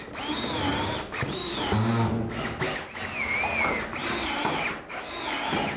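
Cordless drill driving screws into a plastic ceiling inlet's frame: several runs of motor whine with short pauses between them, the pitch sagging and rising as each screw bites and seats.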